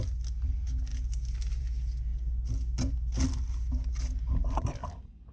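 Packaging being handled: plastic bags, paper and a box rustling and clicking as unboxed items are moved about on a table, over a steady low rumble that drops away about five seconds in.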